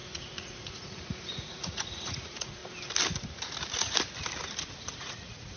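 Shell of a hard-boiled egg being cracked and peeled by hand: an irregular run of small crackles and clicks, thickest a little past the middle.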